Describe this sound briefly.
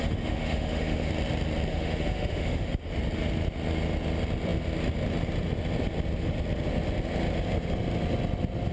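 Vehicle engine droning steadily under wind and tyre noise at highway speed.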